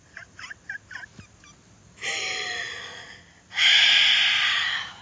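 A woman's frustrated sighs: one breathy exhale, then a louder and longer one, ending in a short groan that falls in pitch.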